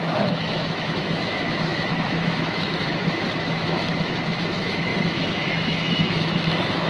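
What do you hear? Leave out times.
Jōetsu Shinkansen train running at speed, heard from inside the passenger cabin.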